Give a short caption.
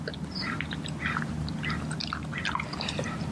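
Doberman chewing a mouthful of raw chicken.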